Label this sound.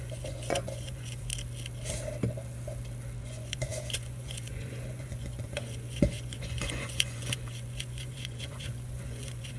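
caterpillar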